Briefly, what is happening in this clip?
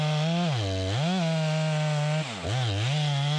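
STIHL chainsaw cutting into a pine trunk, running at full throttle with brief dips in engine speed.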